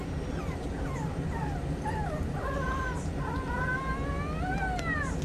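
A litter of young puppies squeaking and whimpering as they wrestle. Short falling yips come first; from about two and a half seconds in, a longer whine rises in pitch into a small, thin howl.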